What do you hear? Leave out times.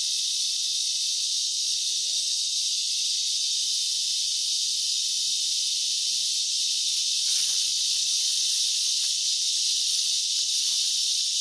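Dense chorus of rainforest insects: a steady, high, unbroken drone.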